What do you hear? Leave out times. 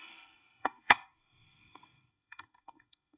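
Sharp metallic clicks and taps of a precision Torx screwdriver bit working a stripped screw in a laptop hard drive's metal casing.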